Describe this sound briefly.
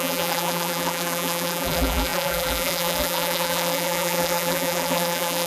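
Prolux X8 Elite backpack vacuum running steadily: a constant rush of suction with a steady pitched hum from the motor.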